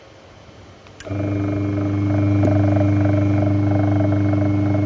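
Gate opener's electric motor switched on by the remote: a click about a second in, then the motor runs with a steady mains hum. The motor now works after the repair.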